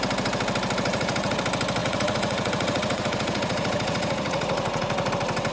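Mahindra Yuvraj NXT compact tractor's single-cylinder diesel engine running steadily under way in second gear, with a fast, even chugging pulse.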